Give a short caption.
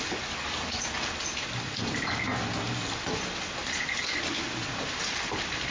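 Scattered light clicks and taps as kittens bat with their paws and claws at a fluffy cat teaser against the wire bars and plastic base of a cage.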